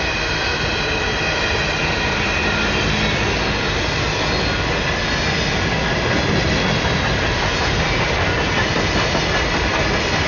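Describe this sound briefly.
Canadian Pacific freight train's covered hopper cars rolling past.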